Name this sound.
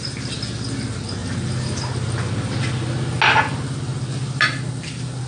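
spoon and pan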